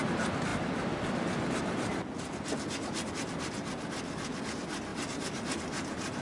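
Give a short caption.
Food being grated by hand on a metal box grater: a long run of quick, rasping strokes.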